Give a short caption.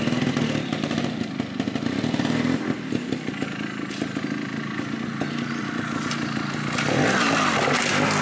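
Sherco ST 300 two-stroke trials motorcycle revved in quick blips that rise and fall as it rides over logs.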